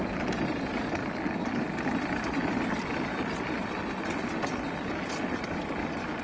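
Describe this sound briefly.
Hard plastic wheels of a children's ride-on toy vehicle and the wagon it tows rumbling and clattering steadily over a concrete sidewalk, with small clicks throughout.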